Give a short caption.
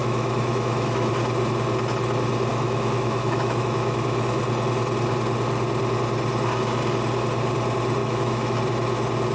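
Film projector running, a steady mechanical whir and hum that does not change.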